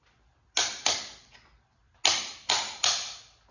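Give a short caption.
Irregular sharp metal-on-metal knocks and clanks, some leaving a short ringing ping. There are scattered single strikes.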